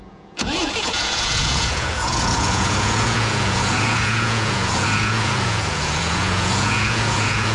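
The 1968 Jeep Gladiator's straight-six engine starts about half a second in, runs while being revved up and down several times, and shuts off near the end. Its carburetor is flooding and leaking fuel, with the float needle suspected stuck open.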